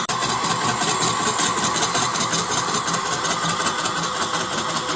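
Stepper motors of a homemade CNC laser engraver driving the laser head through a grayscale raster: a continuous buzzing whir broken into rapid, even pulses as the head sweeps back and forth. It drops out for an instant just after the start.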